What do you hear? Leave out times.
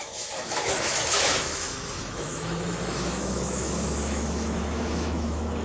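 Automated side-loader garbage truck emptying a recycling bin.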